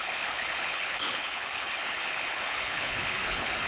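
A steady, even hiss of workshop noise, with a single sharp metal clink about a second in.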